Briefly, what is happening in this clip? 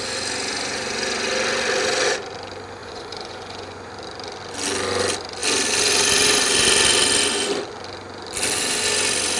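Turning tool cutting a spinning walnut blank on a wood lathe.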